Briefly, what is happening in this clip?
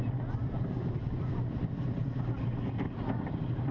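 Zierer Tivoli family roller coaster train running along its steel track, heard on board: a steady low hum and rumble of the wheels and drive that holds at an even level throughout.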